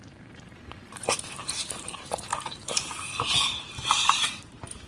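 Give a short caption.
A wooden spatula stirring and turning thick, oily broken-rice upma in a stainless-steel kadai, with wet squelching and scattered clicks of the spatula against the pan.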